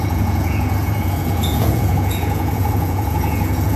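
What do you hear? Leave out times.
Steady low mechanical hum, like a motor running, throughout.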